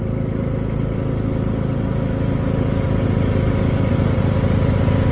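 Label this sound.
lawn mower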